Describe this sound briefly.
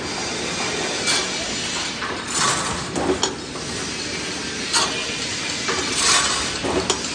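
Automatic wire mesh fence panel welding machine, built to weld four mesh sheets at once, running through its cycles.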